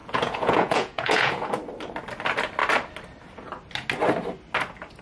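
Plastic lip gloss tubes clicking and clattering against each other and a clear acrylic drawer organizer as they are shuffled and rearranged by hand, in a quick, irregular run of clicks.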